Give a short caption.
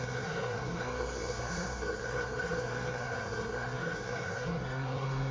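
Small Parkside 140-watt benchtop disc sander running steadily, with a piece of epoxy resin held against its fine-grit disc for polishing.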